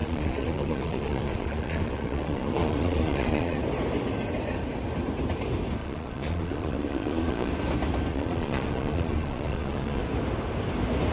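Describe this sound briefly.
Autorack freight cars rolling past close by: a steady rumble of steel wheels on rail, with a rhythmic clickety-clack as the trucks cross the rail joints.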